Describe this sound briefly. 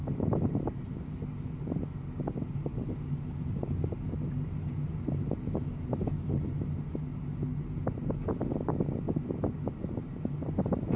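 Car driving slowly, heard from inside the cabin.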